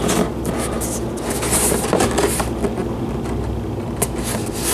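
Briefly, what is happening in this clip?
Cardboard toy box with a clear plastic window being turned over and handled.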